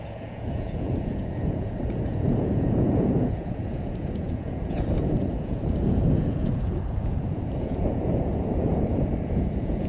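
Wind buffeting a camera's microphone: a low, uneven rumble that swells and fades with the gusts.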